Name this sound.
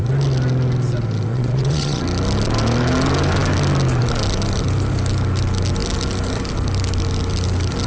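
car engine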